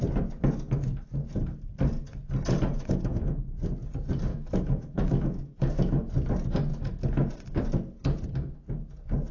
wheelbarrow push on bumpy ground no dirt just clean rattle- steady and more random
recorded with Sony PCM-D50, Tascam DAP1 DAT with AT835 stereo mic, or Zoom H2
bumpy, random, clean, push, wheelbarrow, just, dirt, rattle, steady, more, no, ground